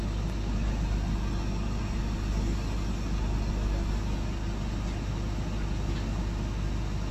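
Steady low engine rumble with a constant hum, unchanging in pitch and level.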